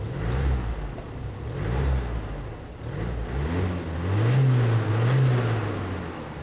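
Audi A5 Sportback 40 TDI's 2.0-litre four-cylinder turbodiesel idling and revved while standing: five short throttle blips, each rising and falling back to idle, the last two the loudest and highest.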